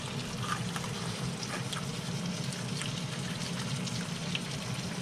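Steady sizzle of redfish cooking in a pan on the stove, with a few faint crackles, over a low steady hum.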